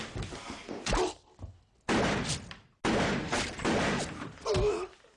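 A run of about five sudden heavy thuds and bangs, like a door slamming and bodies or blows landing, each dying away with an echo of a large room.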